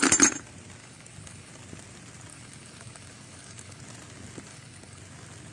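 A short loud burst of noise in the first half-second, then faint steady hiss with light scattered crackles.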